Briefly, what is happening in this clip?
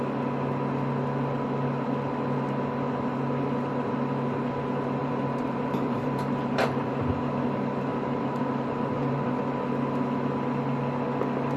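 A steady appliance hum with several fixed tones, unchanging throughout.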